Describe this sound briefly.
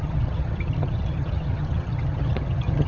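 Rain falling on a pond's surface.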